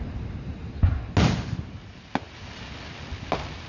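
Fireworks going off: a sharp bang about half a second in, a louder one just after it, then two fainter cracks about a second apart, over a low rumble.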